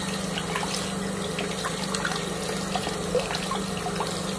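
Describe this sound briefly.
Tap water running steadily from a faucet into a sink and splashing over a hand and the small copper-plated piece it is rinsing, with small drip ticks and a steady low hum underneath.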